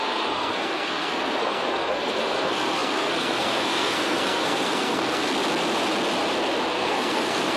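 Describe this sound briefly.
Steady rushing of water churned up by a moving ferry's hull and wake, an even unbroken noise.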